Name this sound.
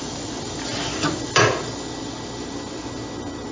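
click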